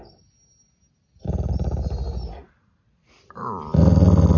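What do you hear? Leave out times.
Bernese mountain dog growling in play while mouthing a plush squeaky toy.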